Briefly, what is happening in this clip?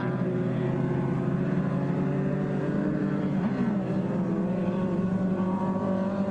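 Race car engines running on an ice track, over a steady engine drone.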